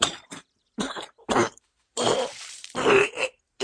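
A man's voice acting out a wounded character coughing and choking, in a string of about six short, rough bursts.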